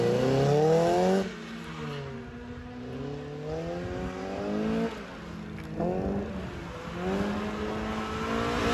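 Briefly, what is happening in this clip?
Mazda Miata's four-cylinder engine accelerating hard through an autocross run, the revs climbing and dropping again with each gear change.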